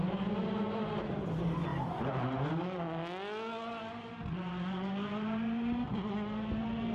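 Citroën DS3 WRC's turbocharged 1.6-litre four-cylinder engine being driven hard past close by. The engine note falls as the car lifts off for the corner about halfway through, then climbs again through quick upshifts as it accelerates away.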